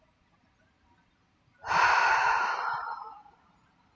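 A long, audible sigh: one breath let out, starting suddenly about two seconds in and fading away over about a second and a half.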